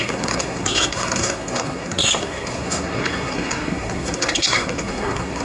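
Caged budgerigars giving short, sharp, high chirps, a few scattered at irregular moments.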